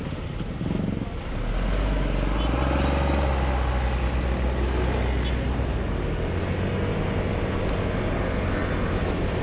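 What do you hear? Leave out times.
Motorcycle riding in traffic.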